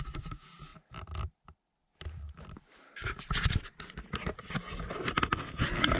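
Footsteps crunching and scraping in snow, irregular. The crunching breaks off briefly about one and a half seconds in, then comes back louder and denser from about two and a half seconds in.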